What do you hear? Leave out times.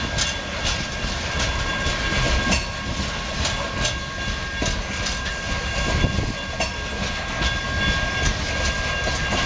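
Loaded coal hopper cars of a freight train rolling past, their steel wheels clacking over the rails in a loud, continuous run of clicks over a steady rumble.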